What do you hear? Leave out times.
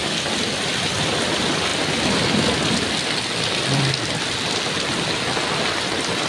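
Heavy rain pouring steadily onto a flooded paved lane, splashing on standing water.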